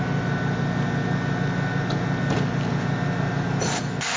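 Pneumatic rivet gun setting an aluminium pop rivet into the bus's bottom side rail: two sharp bursts of air hiss near the end as the gun pulls the rivet. Under it runs a steady, pulsing low machine hum.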